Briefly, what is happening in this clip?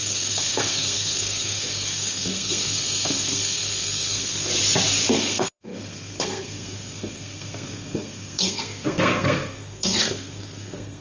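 Metal spatula clinking and scraping against a metal wok, with one loud knock.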